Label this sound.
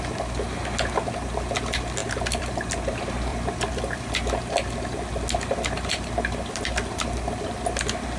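keyboard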